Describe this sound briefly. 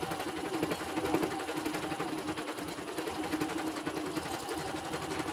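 CNY portable embroidery machine stitching a design: the needle bar runs at a fast, steady rate while the hoop carriage shifts the fabric, and the machine's running sound is even throughout.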